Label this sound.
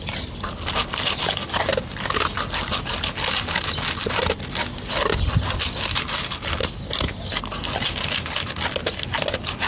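dog eating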